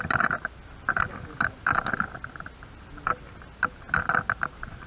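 Footsteps crunching and scraping over rubble on a debris-strewn floor, uneven strokes at walking pace.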